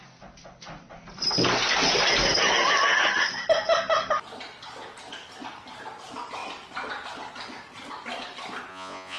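Water splashing and running in a bathtub, loud for about three seconds and then cutting off abruptly, followed by quieter irregular noises.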